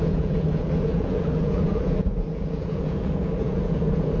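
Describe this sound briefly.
Freight train of tank cars and box cars running on the tracks alongside, a steady rumble, with road traffic passing.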